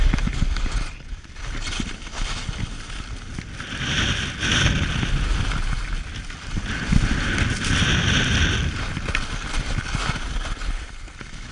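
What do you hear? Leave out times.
Skis scraping and carving over hard-packed snow on a fast descent.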